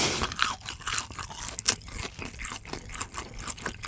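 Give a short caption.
Breaded fried cheese stick being bitten and chewed close to the microphone.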